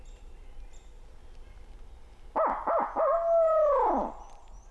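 Barred owl hooting: about halfway through, three quick hoots and then one long hoot that drops steeply in pitch at the end.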